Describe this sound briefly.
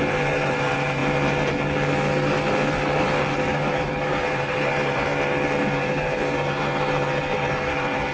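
Vintage Ski-Doo snowmobile's two-stroke engine running at a steady cruising speed, heard close up from the rider's seat, its pitch holding level throughout.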